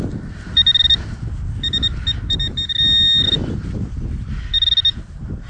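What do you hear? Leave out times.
A handheld metal-detecting pinpointer beeps with a high, steady tone in about five bursts of uneven length as it is moved over a metal target in the dug hole.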